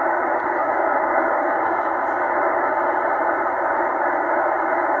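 Tecsun H-501X shortwave receiver hissing with steady band static in upper-sideband mode, squeezed into the narrow single-sideband filter, as it is tuned slowly across the 3.4 MHz aeronautical range with no signal coming through.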